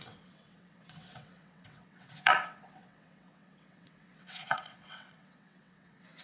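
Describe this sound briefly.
A vegetable knife cutting whole cucumbers crosswise on a wooden cutting board, each cut ending in a sharp knock of the blade on the board.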